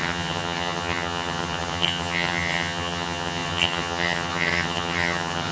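Waterbirds calling over and over in short calls, over a steady low rumble of distant traffic. Three short sharp clicks stand out, about two, three and a half and five and a half seconds in.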